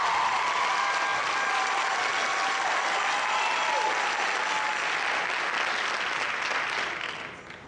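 Audience applauding, with some shouts over it, then dying away near the end.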